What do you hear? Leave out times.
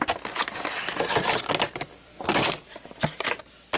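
Clear plastic blister packaging being cracked and peeled open by hand: irregular crinkling and crackling with sharp clicks of the plastic.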